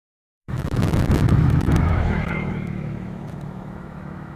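Low rumble of a passing vehicle, cutting in abruptly with a few clicks and then fading away over a few seconds.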